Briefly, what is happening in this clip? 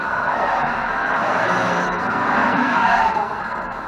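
Busy highway traffic passing at speed.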